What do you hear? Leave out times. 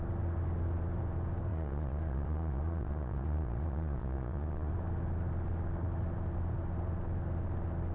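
Steady, loud drone of a high-wing light aircraft's engine and propeller in flight, heard inside the cabin, with a few held tones over an even rushing noise.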